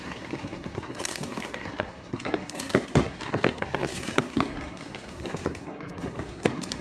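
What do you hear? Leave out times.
Many fireworks and firecrackers going off at once: a constant run of pops and crackles.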